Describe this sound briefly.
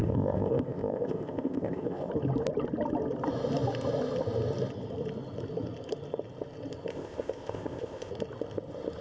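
Underwater ambience.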